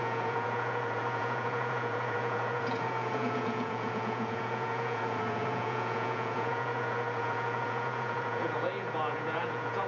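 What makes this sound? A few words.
lathe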